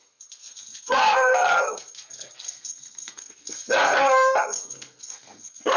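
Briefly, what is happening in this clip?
Beagles barking.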